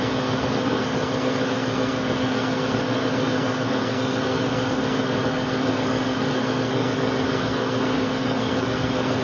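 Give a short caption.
80% standard-efficiency gas furnace running in heating mode with its front panel off: the combustion inducer motor, lit burners and indoor blower fan all running together. It makes a constant, unchanging hum over even noise.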